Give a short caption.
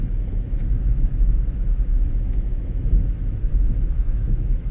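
Car driving slowly over a rough, patched street, heard from inside the cabin.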